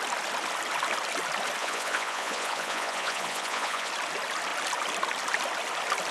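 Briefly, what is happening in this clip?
Creek water flowing steadily, an even rush of running water with small splashes scattered throughout.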